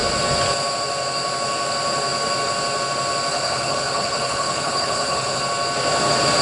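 Steady mechanical hum with several high, constant whining tones over a faint hiss. A low rumble fades out about a second in.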